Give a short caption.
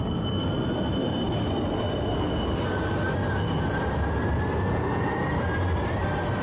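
Siemens Avanto tram-train passing close by: a steady low rumble of wheels on rails.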